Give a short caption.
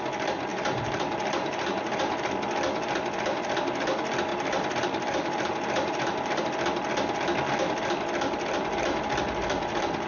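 Hightex 9204ZZ heavy-duty straight-stitch and zigzag sewing machine running steadily, its needle stitching in a rapid, even rhythm as it sews rope onto netting.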